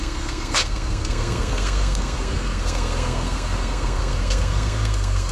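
Forklift engine running as it lifts a load of three crates, its low note growing stronger about four seconds in. One knock about half a second in, and a sharper, louder knock near the end.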